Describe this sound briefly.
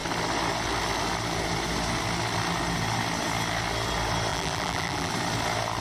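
Indian Air Force Mi-17 helicopter running on the ground, its twin turboshaft engines and rotors making a loud, steady roar that does not change throughout.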